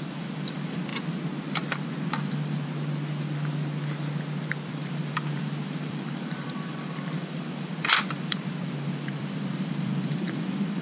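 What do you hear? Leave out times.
Red fox nosing and eating at a plastic treat-puzzle feeder: scattered small plastic clicks and ticks.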